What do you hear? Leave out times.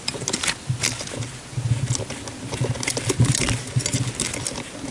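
Hand-lever bench shear cutting through scrap sheet metal: faint, scattered metallic clicks and scrapes of the sheet and the lever, with a few sharper ticks.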